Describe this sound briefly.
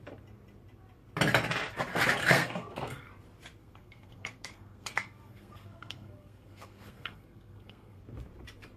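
An electric motor being handled during teardown.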